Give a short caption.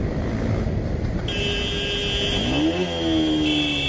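Motorcycle engine and wind noise while riding in traffic.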